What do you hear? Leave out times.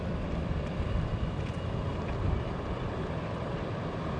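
Medium-duty diesel flatbed truck driving and manoeuvring, its engine running steadily.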